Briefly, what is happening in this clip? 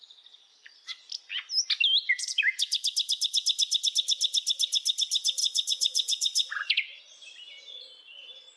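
A songbird singing.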